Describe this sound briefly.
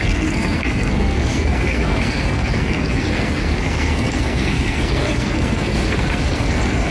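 Small fountain running steadily: water pouring from a stone spout into a shallow basin and spilling over the rim into a pool below.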